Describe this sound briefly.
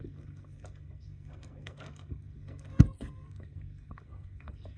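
A cat crunching dry kibble in small crackling bites.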